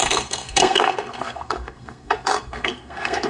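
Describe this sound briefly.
Plastic toy knife cutting through a velcro-joined toy pomegranate.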